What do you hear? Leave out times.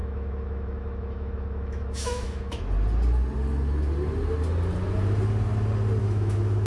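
Diesel engine of a 2007 New Flyer D40LF city bus, heard from inside the passenger cabin.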